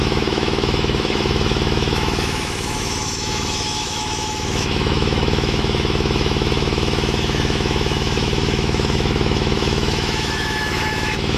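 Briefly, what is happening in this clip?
Homemade engine-driven table circular saw running steadily while its blade rips waru wood planks. The cutting noise swells and eases several times as each board is fed through.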